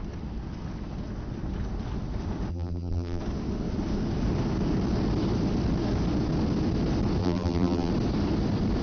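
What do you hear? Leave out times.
Inside the cabin of a Boeing 737 airliner landing.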